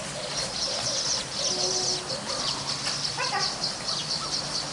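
Birds and insects calling: a high-pitched pulsing chirr runs steadily, with a short burst of quick chirps about three and a half seconds in.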